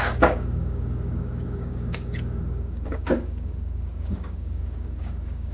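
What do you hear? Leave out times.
A few brief rustles and clicks of wool yarn being handled on a woven tapestry and a weft end snipped with small spring thread snips, over a steady low hum.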